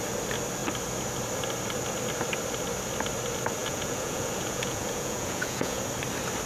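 Steady high-pitched insect chorus with a fainter low hum beneath it, and scattered short ticks here and there, the sharpest about six seconds in.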